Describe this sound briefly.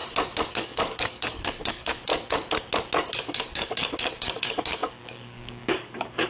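Cast hand wheel of an Atlas 10F lathe apron being worked back and forth on its drive shaft, held fast by a key.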